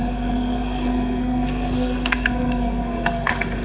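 Computer keyboard clicking: a few key clicks about two seconds in, then a quicker cluster near the end, over a steady low electrical hum.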